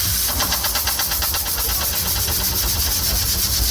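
Loud machine-like buzzing played over the stage PA: a rapid even pulse of about ten beats a second over a steady low hum, an engine-like stretch of a dance-performance track.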